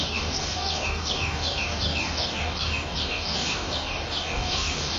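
Newly hatched chicks peeping in a bamboo basket: a steady run of short, high, falling peeps, several a second, from more than one chick.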